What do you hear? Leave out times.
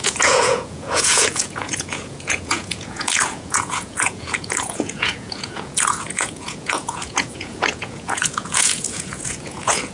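Crisp croffle (croissant-dough waffle) being bitten and chewed close to the microphone.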